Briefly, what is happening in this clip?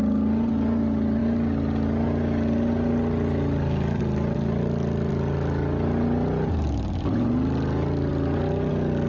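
Polaris Sportsman 850 High Lifter ATV engine running at steady riding revs while it crosses muddy water.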